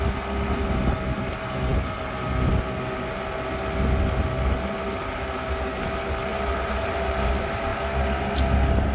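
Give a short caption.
Boat outboard motor running steadily under way.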